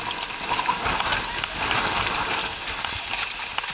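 Horses' hooves clopping irregularly on a track, in scattered sharp clicks.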